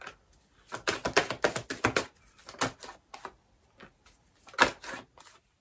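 Tarot cards being handled and laid down: a run of light clicks and taps, bunched about a second in, near three seconds and near five seconds.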